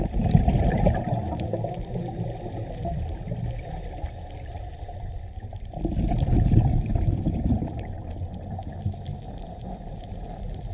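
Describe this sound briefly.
Underwater sound through a diver's camera.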